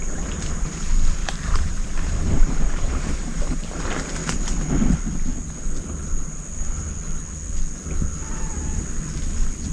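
Close, soft rustling and swishing of tall grass and a leafy camouflage suit as a bowhunter creeps slowly through cover, with a few small crackles of twigs, busiest about halfway through. A steady high-pitched whine sits underneath.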